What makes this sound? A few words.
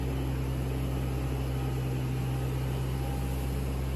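tractor engine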